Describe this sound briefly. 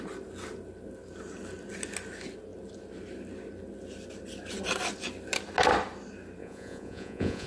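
Knife cutting a trout fillet away from the backbone on a plastic cutting board: faint slicing and handling with a few sharp knocks.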